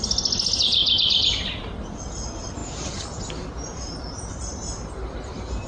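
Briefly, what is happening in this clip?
Birds calling.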